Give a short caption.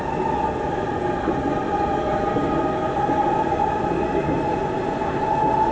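Singapore MRT train running between stations, heard from inside the carriage.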